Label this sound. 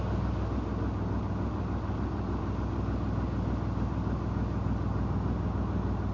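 boat engine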